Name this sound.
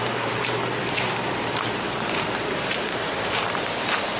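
footsteps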